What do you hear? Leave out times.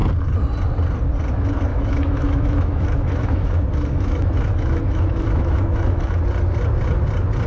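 WALLKE X3 Pro e-bike riding along pavement: heavy wind buffeting on the microphone and tyre roll, with a steady drone from the electric motor that drifts slightly in pitch.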